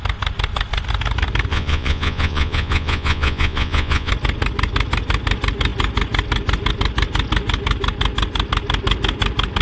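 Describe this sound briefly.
Vintage John Deere two-cylinder tractor engine running with an even, rapid popping exhaust beat while pulling a two-furrow plough.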